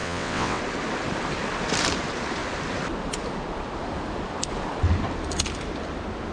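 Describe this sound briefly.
Steady rushing of a shallow creek flowing over stones, with scattered sharp snaps and cracks of small dead twigs being broken off for firewood.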